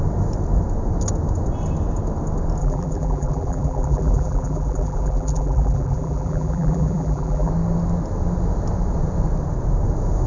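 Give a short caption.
Steady road and engine noise of a car driving along, heard from inside the cabin.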